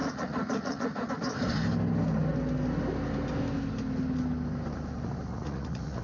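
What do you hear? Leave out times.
Diesel truck engine being cranked in extreme cold on a jump-start, turning over in a fast even rhythm.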